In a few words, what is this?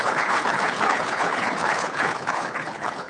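applause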